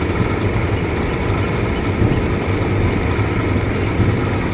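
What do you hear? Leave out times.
Steady low drone of a tall ship's engine as it motors past under bare masts, even throughout.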